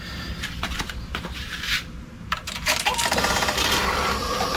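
Scattered clicks and handling knocks, then from about three seconds in a steady electric whir with a fast rattle at its start: the 2006 Suzuki GSX-R750's fuel pump priming after the ignition is switched on, just before the engine is started.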